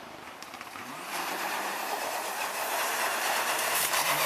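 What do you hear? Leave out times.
Mitsubishi Lancer Evolution rally car on a loose gravel stage.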